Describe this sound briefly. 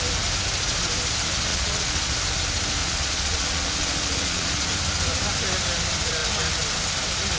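Steady hiss and low rumble of open-air ambience, with faint, indistinct voices of a group of people talking.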